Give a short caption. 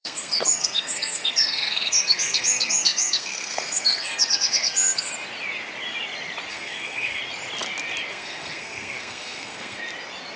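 Songbirds in a spring dawn chorus, several singing at once with repeated high rising-and-falling phrases and chirps.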